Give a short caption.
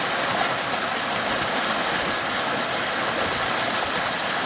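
Shallow stream rushing steadily over riffles in a concrete-lined channel.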